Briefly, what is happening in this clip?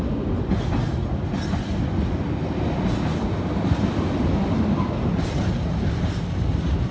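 Container freight train's flat wagons rolling past at a steady speed: a continuous rumble with a regular clickety-clack as each wheelset passes over the rail joints.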